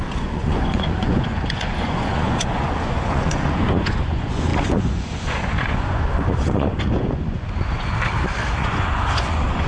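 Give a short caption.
Wind buffeting the microphone over the steady rush of passing road traffic, with a few brief knocks.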